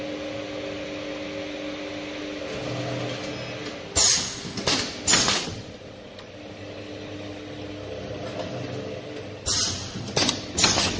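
Automatic cup filling and sealing machine running with a steady mechanical hum. Twice, about five and a half seconds apart, it gives a quick group of three loud, short hisses with each working stroke of the filling and sealing stations.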